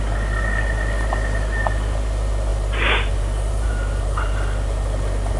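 Motorcycle riding along a gravel track, heard muffled as a steady low hum from inside the helmet, with a short hiss about two and a half seconds in.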